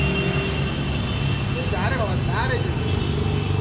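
A motor vehicle engine running steadily with a low hum and a thin high tone in the first couple of seconds. A faint voice is heard about two seconds in.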